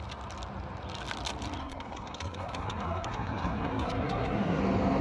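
Foil wrapper of a baseball card pack crinkling and tearing open, with sharp crackles in the first second or so. A passing car then grows steadily louder toward the end.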